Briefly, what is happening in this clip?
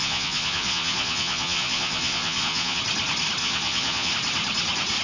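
Breakdown in an industrial techno DJ mix: the kick and bass drop out, leaving a steady, grainy, engine-like noise drone strongest in the upper mids.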